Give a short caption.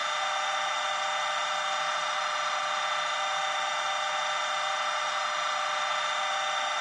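Bachmann Class 57 model locomotive's DCC sound decoder playing a steady diesel engine idle through its small speakers, with almost no bass.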